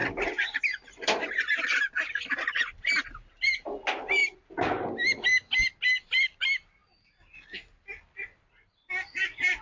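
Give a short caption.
Domestic ducks quacking over and over in noisy bursts.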